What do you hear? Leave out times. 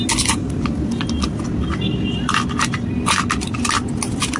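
Crinkling and crackling of foil and plastic clay wrappers and clicks of a plastic egg-shaped container being handled, over a steady low background hum.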